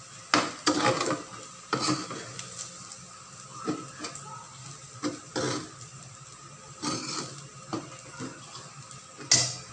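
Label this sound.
spoon and wok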